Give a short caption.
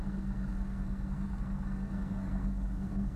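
Steady low engine and road rumble heard inside a taxi's cabin.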